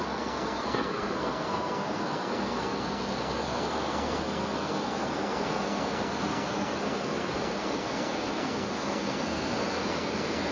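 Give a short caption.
Several Liebherr articulated dump trucks driving over rough ground, their engines running steadily and growing slowly louder as they approach.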